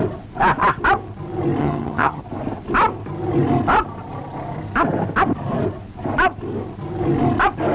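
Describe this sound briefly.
A tiger snarling and roaring again and again, with repeated sharp cracks between the snarls.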